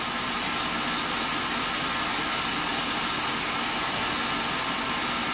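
2003 Chevy Silverado's 6.0 L V8 idling steadily, heard from inside the cab with a steady hiss over it. The engine is still warming up, a couple of minutes after a cold start.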